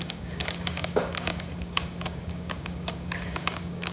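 Scattered light clicks and taps of a resin ball-jointed doll's joints as its limbs are bent and moved by hand; the doll is strung quite tight. A steady low hum runs underneath.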